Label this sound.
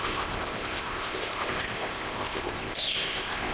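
bird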